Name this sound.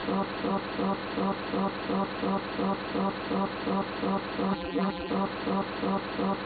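buzzing pulse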